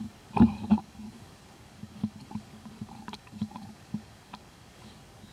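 A macaque drinking milk from a carton: a run of short wet gulping and sucking sounds with little clicks and taps of the carton, loudest in a pair about half a second in.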